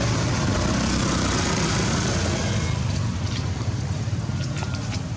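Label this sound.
vehicle engine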